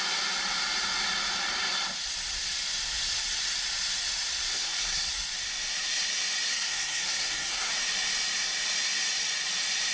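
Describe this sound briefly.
GWR Manor-class steam locomotive No. 7812 Earlstoke Manor drawing in with a low rumble.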